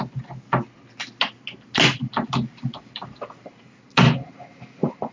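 Irregular clicks and knocks of objects being handled off-camera, with two louder thumps about one and a half and four seconds in.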